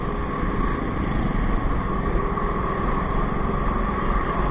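Motor scooter's engine running steadily at low riding speed, heard from the rider's seat, with a fluttering wind rumble on the microphone.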